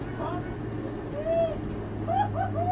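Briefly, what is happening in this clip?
Skoda Octavia vRS's turbocharged four-cylinder engine heard inside the stripped, caged cabin, its note falling slowly and steadily as the car slows down after its high-speed run. The driver's laughs break in over it several times.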